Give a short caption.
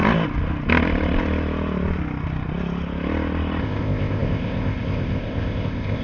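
Dirt bike engine revving, its pitch rising and falling as the throttle opens and closes. Loud rough bursts of noise break in now and then.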